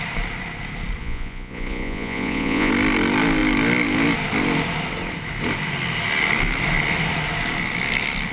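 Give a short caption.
Motocross bike engine at race pace, heard close up from the bike itself, revving up and dropping off again and again as the rider accelerates and shifts, with a steady rush of noise and a few short knocks.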